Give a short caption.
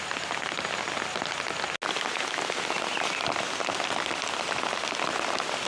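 Steady rain falling, a dense hiss thick with fine drop hits.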